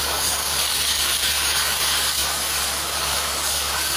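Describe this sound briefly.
Dry ice (CO2) blasting nozzle hissing steadily as a high-pressure stream of dry ice pellets strikes the truck's underbody and suspension, cleaning it for paint and undercoating. A steady low hum runs underneath the hiss.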